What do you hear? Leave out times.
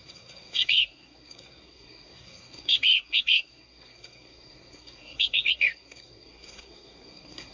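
Caged female red-whiskered bulbul calling.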